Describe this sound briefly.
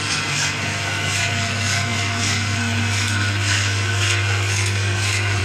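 Metal lathe running with a long harvester auger spinning in its chuck: a steady low hum.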